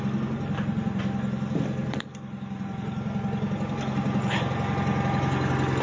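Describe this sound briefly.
John Deere 318 garden tractor's Onan two-cylinder engine idling steadily after a cold start.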